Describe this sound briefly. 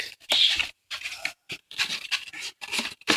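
Kittens clambering in and scratching at a small cardboard cracker box: irregular short rustles and scratches of claws on cardboard, with brief pauses between.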